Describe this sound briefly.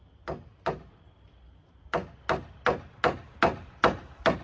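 Hammer nailing into timber: a few light taps.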